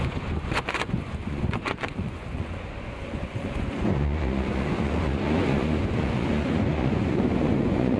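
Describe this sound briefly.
Skydiving airflow rushing over a helmet-camera microphone.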